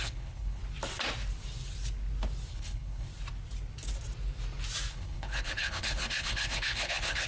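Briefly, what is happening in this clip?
Fast back-and-forth sanding strokes of an abrasive across a copper printmaking plate, scrubbing and polishing its surface, broken by a few short pauses. A steady low hum sits underneath.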